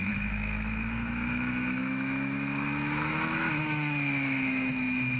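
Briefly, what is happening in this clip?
Single-cylinder four-stroke engine of a YCF 125cc pit bike, heard from on board at racing pace. The revs rise and fall over and over through gear changes and corners.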